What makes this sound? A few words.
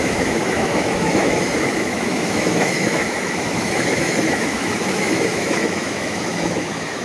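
train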